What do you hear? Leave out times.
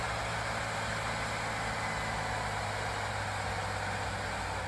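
Engine of a heavy six-wheeled truck loaded with logs, running steadily as it drives through deep mud.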